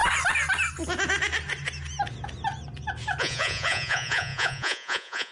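Laughter: a long run of short, rapid, high-pitched laughs, several a second, loudest at the start and again near the end, with a low steady hum under it that cuts off abruptly about a second before the end.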